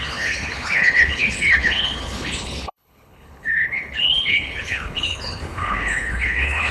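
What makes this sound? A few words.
birds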